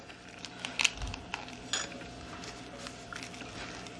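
A flour tortilla wrap filled with lettuce and chicken being rolled up and handled by hand on a plate: a sharp knock at the start, then a few lighter clicks and taps over the next two seconds amid soft rustling.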